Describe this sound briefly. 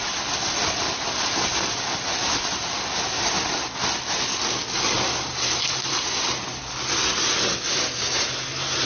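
Thin plastic grocery bag crinkling and rustling as it is squeezed and twisted around a packed food mixture to shape it into a log.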